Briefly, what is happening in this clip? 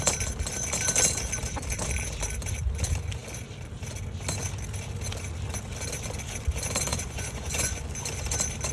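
Bicycle with a dog sidecar rolling along: the frame and sidecar rattle and click over the road surface, over a low rumble of tyre and wind noise.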